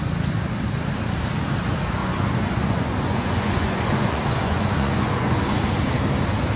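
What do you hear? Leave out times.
Low rumble of passing road traffic under a steady outdoor hiss.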